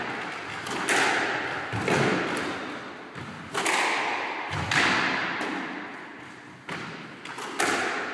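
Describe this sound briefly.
Squash rally.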